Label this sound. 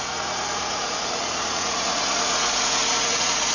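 car engine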